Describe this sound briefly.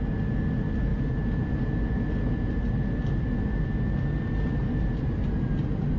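Airbus A320 cabin noise through a landing: a steady engine and airflow rumble with a whine that drops as thrust comes back.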